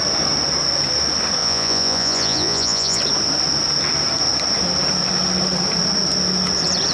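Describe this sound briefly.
An insect singing one steady high-pitched note, with a few short bird chirps and a low droning hum underneath.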